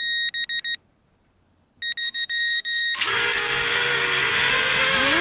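FPV quadcopter sitting on the ground, its beeper giving two quick strings of high-pitched beeps. About halfway through, its brushless motors and propellers spin up into a loud whine that wavers and climbs in pitch as it powers up for takeoff.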